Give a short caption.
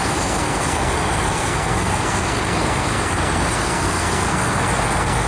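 Steady outdoor background noise, a low rumble and hiss.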